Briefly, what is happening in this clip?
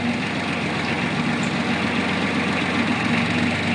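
John Deere 455 garden tractor's three-cylinder diesel starting from cold.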